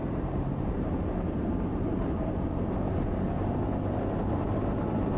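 Yamaha XSR155's single-cylinder engine running steadily while riding, with road noise, getting gradually louder. Heard through a helmet-mounted action-camera mic.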